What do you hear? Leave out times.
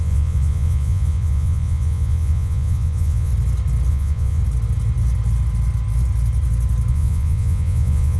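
Supercharged engine of a 1970s Chevrolet donk idling with the car parked: a steady, loud low rumble with faint steady tones above it.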